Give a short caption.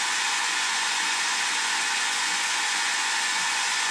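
Harrison M300 metal lathe running at a steady speed, facing the back of a brass workpiece.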